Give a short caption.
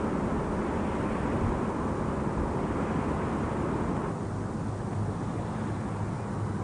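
Boat engines droning on the river with a rushing noise over them.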